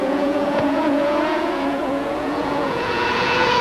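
CART Indy cars' turbocharged V8 engines running at speed in a steady, high engine note, which grows fuller and brighter near the end as the cars come closer.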